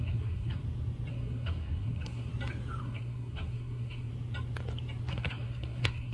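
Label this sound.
mantel clock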